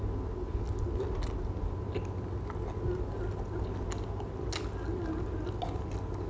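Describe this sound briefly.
Close-miked chewing of a crisp fried snack, with scattered sharp crunches and clicks, over a steady low background hum.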